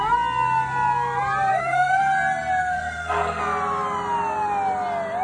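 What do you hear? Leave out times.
Fire engine sirens from several passing trucks, wailing up and down over one another.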